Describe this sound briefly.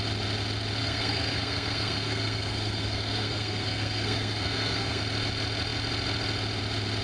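Off-road race car's engine idling steadily while the car stands still: an even low drone with no revving.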